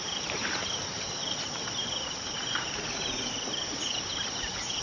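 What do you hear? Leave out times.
Steady chorus of insects making two constant high-pitched drones.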